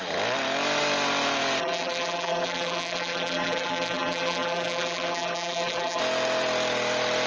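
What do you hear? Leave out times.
Gas chainsaw at full throttle cutting into a cabin wall log.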